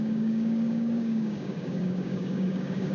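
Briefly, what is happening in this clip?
Renault Clio 172 Cup's 2.0-litre four-cylinder engine at high revs, heard from inside the cabin at track speed over wind and tyre noise.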